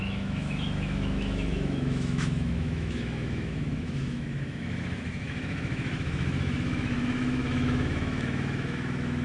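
A motor vehicle engine running steadily, its pitch drifting slightly up and down, with a single sharp click about two and a half seconds in.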